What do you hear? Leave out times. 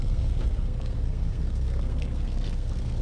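Fishing boat's engine running steadily: a low rumble with a constant hum.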